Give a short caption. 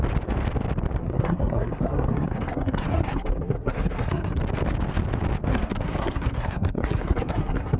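Heavy wind buffeting the microphone as a Ranger bass boat runs across the lake at speed, with the boat's motor running underneath.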